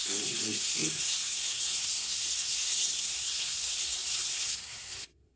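Water running from a chrome bath mixer tap, a steady hiss, shut off about four and a half seconds in.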